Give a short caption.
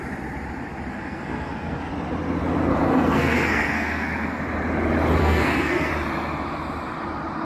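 Road traffic: cars passing one after another, each swelling and fading, over a steady low engine hum.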